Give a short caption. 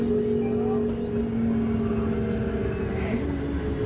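Interior drone of a 1998 New Flyer C40LF bus under way, its Cummins Westport C Gas Plus engine and Voith three-speed transmission humming steadily.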